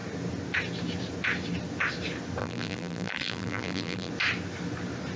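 Chalk striking and writing on a chalkboard: a string of short, sharp taps at uneven intervals, about seven in all.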